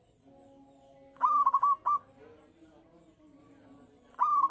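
Local zebra dove (perkutut) singing its rolling coo phrase, a quick run of repeated notes, twice: about one and a half seconds in, and again near the end.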